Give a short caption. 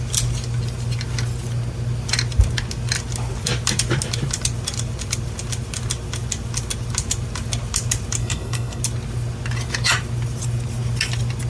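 Light clicks and scrapes of a small screwdriver and plastic parts being handled as screws are driven into a 3D-printed plastic extruder hub.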